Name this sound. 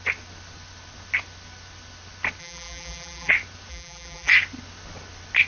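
finger snapping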